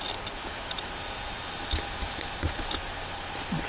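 A few computer mouse clicks, scattered through the second half, over a steady background hiss and low hum.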